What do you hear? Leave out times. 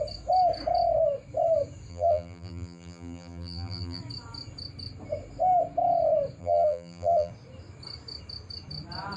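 Spotted dove (terkukur) cooing.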